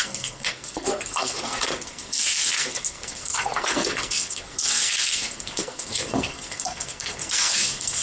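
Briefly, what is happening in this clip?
Water scooped from a bucket and splashed onto a concrete floor to rinse it.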